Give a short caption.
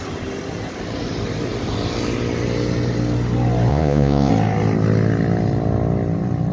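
Airbus A320-214 jet airliner with CFM56 engines at take-off thrust on its take-off roll and lift-off.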